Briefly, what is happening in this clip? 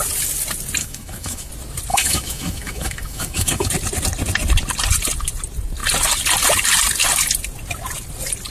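Water splashing and trickling in two longer stretches.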